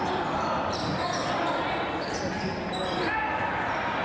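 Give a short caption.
Live sound of a basketball game in a large gym: a basketball being dribbled on the hardwood court, with indistinct crowd voices echoing around the hall.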